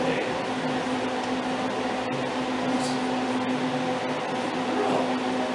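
Steady machine hum: a low drone with a few higher steady tones above it, holding an even level throughout.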